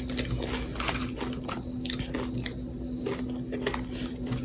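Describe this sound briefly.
A person chewing a mouthful of tortilla chips and taco salad, with many irregular crisp crunches.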